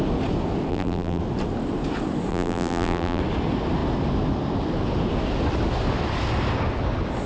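Wind buffeting the microphone over the steady rush of surf washing across a rock ledge, with a few splashing footsteps in shallow water in the first couple of seconds.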